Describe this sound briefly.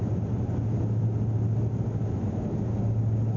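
Cabin noise of a de Havilland Canada DHC-6 Twin Otter in flight: its two turboprop engines and propellers running steadily, a loud drone with a strong low hum under it.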